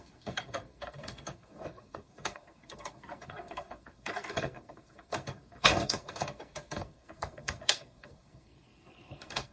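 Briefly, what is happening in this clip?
Irregular clicks, taps and knocks of plastic and metal parts as a cassette tape mechanism is handled and worked back into the chassis of a Sharp GF-8585 boombox, with a few louder knocks among them.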